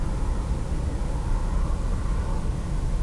Soundscapes > Urban
Quinzano Verona Distant amb2
The distant rumble of Verona, Italy, recorded from the heights of Quinzano hills in the afternoon of the january 1st. Low roar of the city, a few, very distant sounds from neighbours, construction site, dogs, some firecrackers. Wide AB omni stereo, recorded with 2 x EM272 Micbooster microphones & Tascam FR-AV2